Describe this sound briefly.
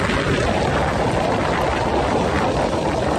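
Motorcycle running at road speed, its engine drone mixed with wind rushing over the microphone.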